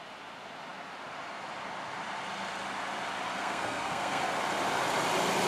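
Articulated city bus approaching, its engine hum and tyre noise on the road growing steadily louder.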